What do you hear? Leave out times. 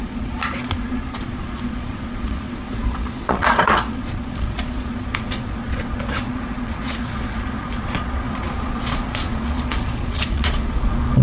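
Plastic packaging of a table tennis rubber being handled and opened by hand: crinkling and rustling of the plastic with scattered clicks and a few knocks.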